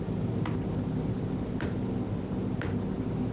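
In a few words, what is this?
pen tap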